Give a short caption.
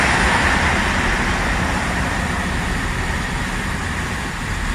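Class 165 diesel multiple unit standing at a platform with its engines idling, making a low rumble.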